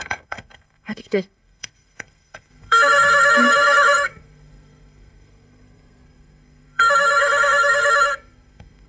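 Push-button desk telephone ringing twice, each ring about a second and a half long, the two rings some three seconds apart.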